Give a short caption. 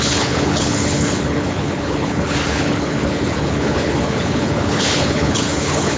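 Battery-factory machinery running steadily with a constant hum, broken by two pairs of short high hisses.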